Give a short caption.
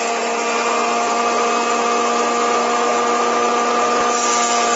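Porter-Cable benchtop jointer running.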